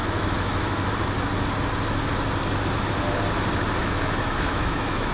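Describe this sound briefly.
Heavy transport truck and escort vehicles running slowly at low revs: a steady low engine drone with road and traffic noise.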